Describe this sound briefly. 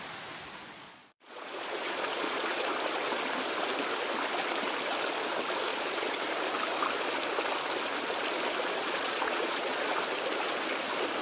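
Shallow rocky stream running, a steady rush of flowing water.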